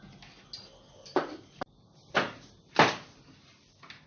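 Wooden parts of a handmade robot arm knocking and clacking together as they are handled and fitted at a round wooden joint: about five sharp knocks, the loudest two near the end.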